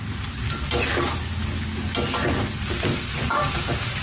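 Metal spatula stirring and scraping tofu and tempeh around a wok, a scrape about every half second, over a steady low sizzle of the frying spice paste.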